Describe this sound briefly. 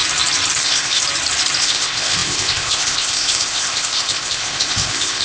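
Masala-coated raw banana slices shallow-frying in oil on a dosa tawa: a steady sizzle with fine crackling.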